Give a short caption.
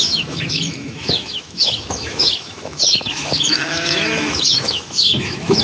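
A flock of sheep bleating: several long, quavering bleats, one after another, over a steady chatter of short high chirps.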